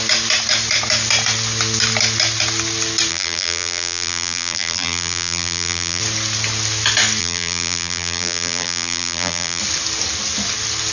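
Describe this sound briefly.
Sautéed tomato, onion and garlic sizzling in a metal wok over a gas burner, with a spatula scraping and tapping the pan.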